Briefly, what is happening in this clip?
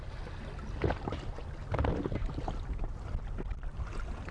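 Wind buffeting the microphone with a heavy low rumble, while small waves slap against the hull of an inflatable PVC boat in irregular splashes.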